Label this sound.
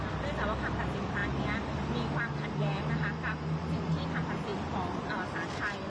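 vehicle engine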